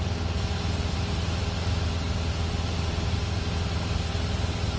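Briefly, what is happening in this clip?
Single-engine Cessna's piston engine and propeller running steadily in cruise flight, heard inside the cockpit as a constant low drone over a steady hiss of air.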